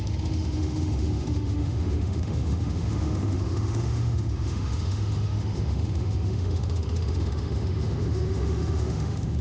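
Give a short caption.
Open-wheel dirt modified race cars running hot laps on a dirt oval. Their V8 engines are loud and continuous, rising and falling in pitch as they accelerate down the straights and back off into the turns.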